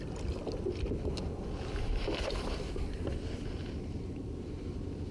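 Low wind rumble on the microphone aboard a plastic sit-on-top kayak, with a few light knocks on the hull and a brief scuffling rustle about two and a half seconds in.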